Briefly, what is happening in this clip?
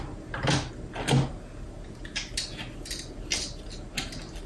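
Hand-cranked Dean and Bean circular sock knitting machine clattering as its needle cylinder is turned.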